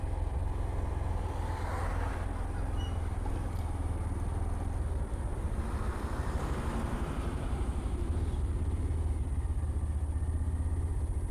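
Motorcycle riding along a road: the engine and the rush of travel make a heavy, steady low rumble, with two louder swells of noise about one and a half and five and a half seconds in.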